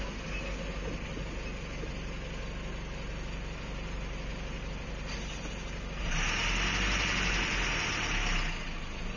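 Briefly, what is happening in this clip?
Diesel truck running at highway speed, heard from inside the cab: a steady drone of engine and road noise.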